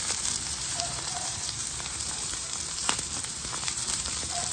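Chuck eye steaks sizzling on a hot flat-top griddle, a steady crackling fry.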